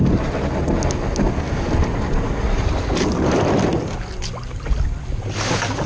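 Canoe being slid down a concrete boat ramp into shallow water: hull scraping and knocking, with wind buffeting the microphone, heaviest at the very start. A few light knocks near the end as the paddles and gear inside the canoe are handled.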